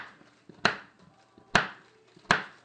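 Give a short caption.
Chef's knife chopping a sweet potato into cubes directly on a stone countertop.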